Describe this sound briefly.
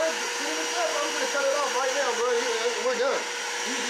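Shop vacuum running steadily, its motor drone and airflow through the hose constant, with a held whine. A person's voice rises and falls over it in wavering pitched sounds.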